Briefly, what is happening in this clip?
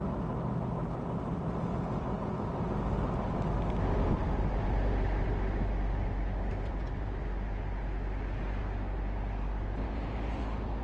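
Toyota Hilux driving on the open road: a steady engine drone under road and wind rush.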